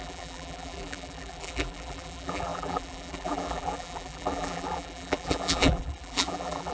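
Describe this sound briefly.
Small gearbox parts clicking and tapping as they are handled and fitted into an Adler MB250's aluminium engine case.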